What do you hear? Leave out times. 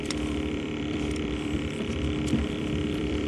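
A small boat's motor running steadily, a constant even hum with a low rumble underneath.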